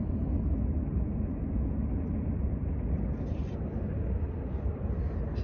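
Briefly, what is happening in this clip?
Wind rumbling and buffeting on the microphone, a steady low fluttering noise, with a few faint clicks of handling.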